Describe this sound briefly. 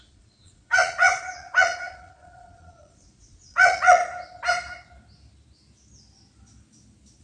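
Chickens calling.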